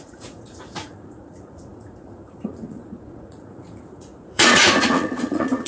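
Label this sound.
barbell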